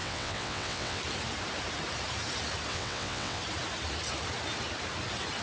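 Steady faint outdoor background hiss with no engine or horn, and one brief click about four seconds in.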